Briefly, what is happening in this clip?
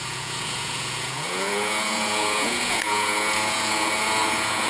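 Sea-Doo 800 jet ski's two-stroke engine heard from on board.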